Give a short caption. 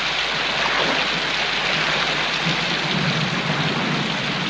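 Steady heavy tropical rain falling.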